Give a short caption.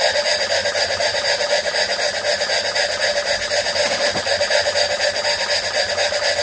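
Jensen 20G model steam engine running fast and steadily on steam from a copper boiler: an even, rapid running sound with hiss that holds unchanged throughout.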